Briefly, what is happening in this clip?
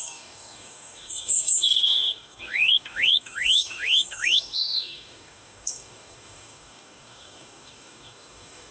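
A flock of Eurasian tree sparrows chirping, in bursts of rapid, high chirps and short trills separated by brief pauses.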